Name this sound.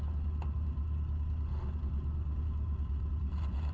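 car engine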